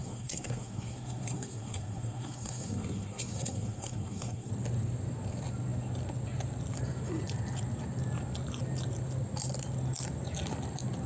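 A person chewing crispy chicharon (fried pork rinds), with sharp crunches at irregular intervals, loudest just after it goes into the mouth and again about nine and a half seconds in.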